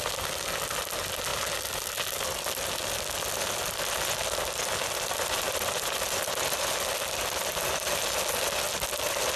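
Chopped tomatoes and shallots sautéing in hot oil in a cooking pot: a steady sizzle with scattered small crackles and pops.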